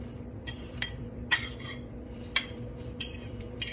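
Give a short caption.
Metal cutlery clinking against a plate, about seven light clinks with a brief ring.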